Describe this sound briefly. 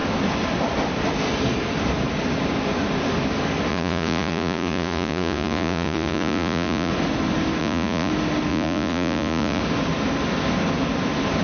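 Running noise inside the motor car of a JNR 115 series electric train, a steady loud rumble of wheels on rail with the traction motors and gearing.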